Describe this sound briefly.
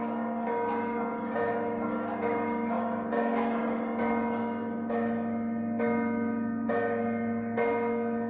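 Six church bells ringing a Maltese festa peal, the mota ta' l-għeluq that marks the close of a parish feast.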